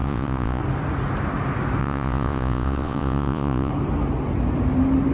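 City street ambience: a steady low rumble of traffic, swelling slightly about one and a half seconds in.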